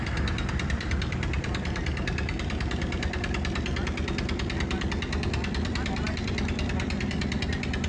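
Small wooden river boat's engine chugging steadily, a rapid, even run of beats.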